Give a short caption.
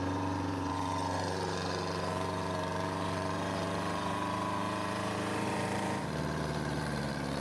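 An engine running at a steady speed, loud and close.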